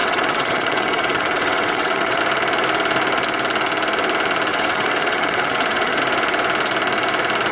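Steady whirr and hum of a film projector running as it plays back a Super 8 film.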